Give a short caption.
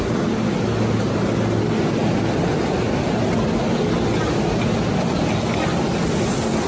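Busy station platform ambience: a steady low rumble from an electric commuter train standing at the platform, mixed with passengers moving on and off and footsteps.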